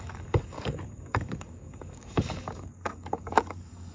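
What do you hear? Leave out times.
Scattered sharp clicks and knocks of camping gear being handled: a compact portable gas stove and its hard plastic case are taken out and set down on a wooden bench.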